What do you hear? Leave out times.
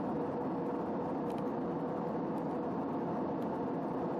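Steady cabin drone of an Airbus A320-family jet airliner in cruise, engine and airflow noise heard from a window seat over the wing, with a steady hum running under the rush.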